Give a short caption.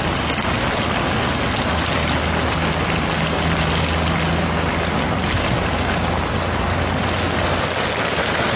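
Wood fire crackling under a wok.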